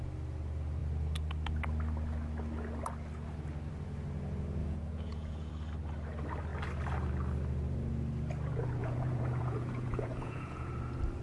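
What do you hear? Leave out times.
Steady low engine hum.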